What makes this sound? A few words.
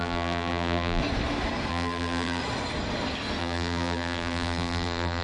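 subway train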